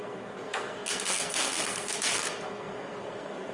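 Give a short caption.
Wire-feed welder laying tack welds on sheet-metal repair panels.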